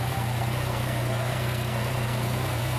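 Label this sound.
motorcycle engine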